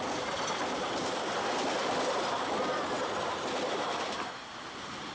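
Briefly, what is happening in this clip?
Local passenger train coaches rolling past close by, their wheels running on the rails in a steady, loud rumble.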